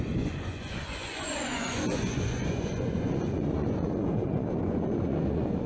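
Freewing A-4 Skyhawk RC jet's 80 mm electric ducted fan running, a high whine over rushing air. The whine drops in pitch about one and a half seconds in, then holds steady as the sound grows louder.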